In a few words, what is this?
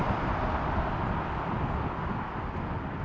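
jet airliner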